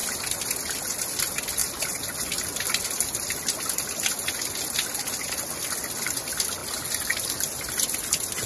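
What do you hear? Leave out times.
Water trickling steadily, with many small drips and splashes.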